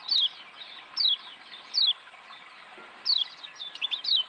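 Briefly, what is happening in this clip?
Kecial kuning (Lombok yellow white-eye, a Zosterops) calling.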